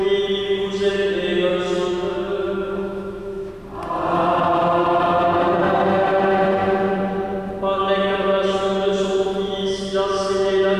Sainte-Geneviève Church, Bordeaux, France - Catholic Christmas mass
Very end of a catholic mass for Christmas.
[Tech.info]
Recorder : Tascam DR 40
Microphone : internal (stereo)
Edited on : REAPER 4.54